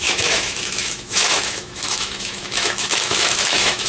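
Plastic wrapping crinkling in irregular short rustles as the compost pail's filter discs are handled and unwrapped.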